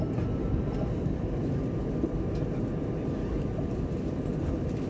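Steady rumble inside an Airbus A320 passenger cabin as it taxis, with the engines at taxi power and the wheels rolling over the concrete taxiway, plus a faint steady whine.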